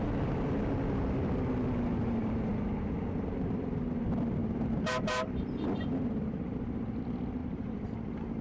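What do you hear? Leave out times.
Motorcycle engine running under way, its pitch slowly rising and falling as the revs change, over a steady low rumble.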